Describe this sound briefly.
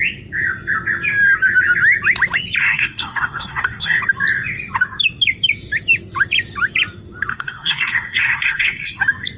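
White-rumped shama singing in bursts: a long held whistle.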